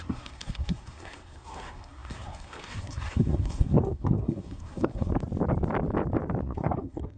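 Footsteps of people and several dogs crunching on a gravel path, a busy run of irregular crunches that grows louder and denser from about three and a half seconds in.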